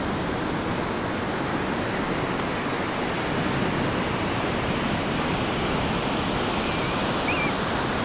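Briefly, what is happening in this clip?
Large ocean surf breaking steadily: a continuous wash of waves and whitewash from a hurricane swell.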